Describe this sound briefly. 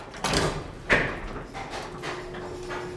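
A 1911 Otis traction elevator starting off after its lobby button is pressed.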